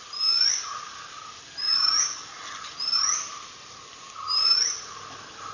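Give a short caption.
Wild birds calling in the forest.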